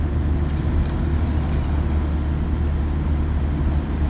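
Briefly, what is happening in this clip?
Diesel engine running steadily, a low even drone.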